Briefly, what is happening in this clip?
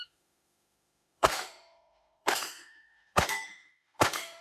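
A shot-timer start beep.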